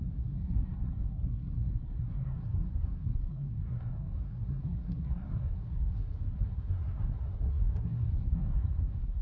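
Steady, loud low rumble of wind buffeting a shotgun microphone in its furry windscreen.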